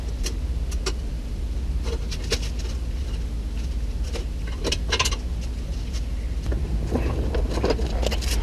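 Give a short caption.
Scattered small metallic clinks and knocks of bolts, brackets and hand tools as a chrome bumper is fitted to a pickup's frame, over a steady low rumble.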